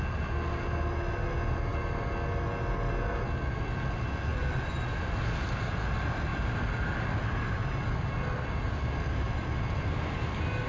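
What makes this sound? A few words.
rumble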